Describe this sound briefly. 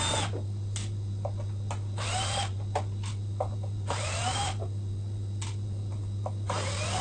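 Cordless electric screwdriver whirring in short runs, about nine in all, each spinning up and winding down in pitch, as it backs the screws out of the underside battery cover of an electric scooter's deck.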